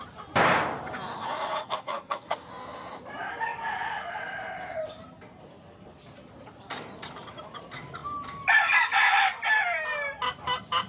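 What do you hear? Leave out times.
Hatch gamefowl roosters crowing and clucking.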